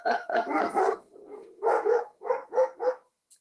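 A dog barking in quick volleys, heard over a video call: a run of barks, a short pause about a second in, then several more.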